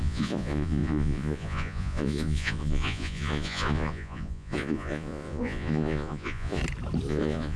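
Water slapping against a drifting jet ski's hull, with many irregular knocks and clatter from gear being handled on board.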